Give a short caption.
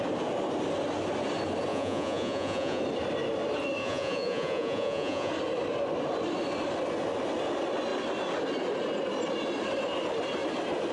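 Freight cars rolling steadily past: the continuous rumble and rattle of steel wheels on rail, with a faint high wavering squeal above it.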